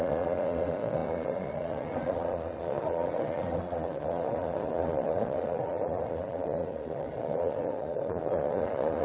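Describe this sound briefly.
A vehicle's engine and road noise, steady throughout, with the engine's pitch rising and falling several times as it speeds up and slows.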